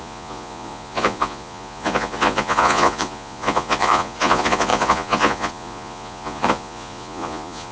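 Computer keyboard typing: faint key clicks in short irregular bursts with pauses between them.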